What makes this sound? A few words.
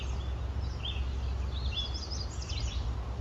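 bird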